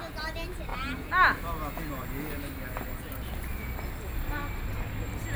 Wang Yi Ma Nong, Shanghai - in the old alley
Walking through in the old alley inside, Walking in the narrow old residential shuttle, Binaural recording, Zoom H6+ Soundman OKM II